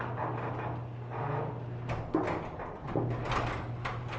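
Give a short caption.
Electric garage door opener running, its motor humming steadily while the door rattles along its tracks.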